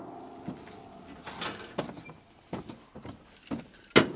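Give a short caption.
Metal livestock trailer being opened: a run of clanks and bangs.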